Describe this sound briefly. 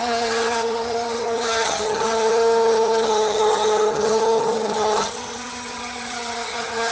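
Hand-held immersion blender running in a pot, puréeing cooked cucumber soup.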